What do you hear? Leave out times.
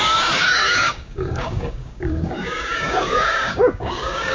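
Wild boar squealing loudly while seized by hunting dogs.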